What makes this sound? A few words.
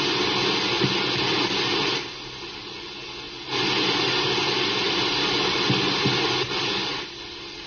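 radio static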